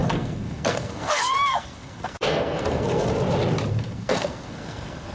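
Skateboard rolling on concrete, with sharp clacks and thuds from the board popping and landing on ledges and boxes, and a short squeal about one and a half seconds in.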